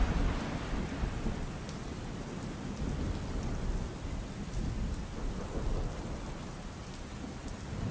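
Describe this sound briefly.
Steady rain with rolling thunder.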